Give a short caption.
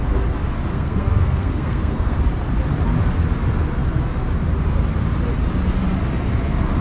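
Busy street ambience: steady traffic rumble from cars on the road alongside.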